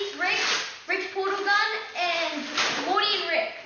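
Speech only: children talking.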